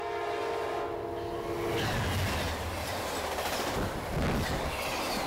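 Amtrak locomotive's K5LA five-chime air horn sounding one blast that starts abruptly and cuts off about one and a half seconds in, then the loud rush and wheel clatter of the passenger train passing close by.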